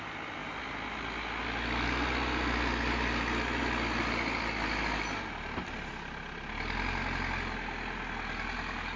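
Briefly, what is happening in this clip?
Terex TLB 740S backhoe loader's diesel engine running under load, loud and close inside the cab.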